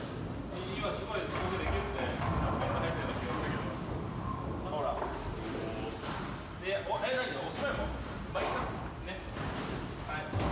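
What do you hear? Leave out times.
Bowling-alley noise in a large hall: voices talking, broken by dull thuds of bowling balls and pins.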